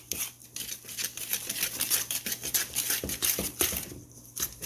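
Wire whisk beating cake batter in a bowl: quick, regular clicks and scrapes of the wires against the bowl, with a few heavier knocks partway through.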